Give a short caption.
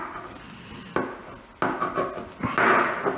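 Steel parts of a Martini Cadet rifle action clicking and knocking against each other as the breech block is fitted by hand to the trigger guard assembly: a string of small, separate metal clicks and knocks.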